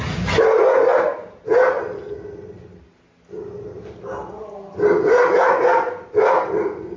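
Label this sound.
dog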